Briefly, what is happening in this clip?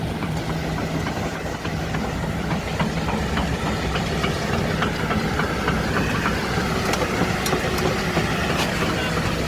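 Hitachi ZX250LC-6 tracked excavator's Isuzu four-cylinder diesel engine running at a steady speed.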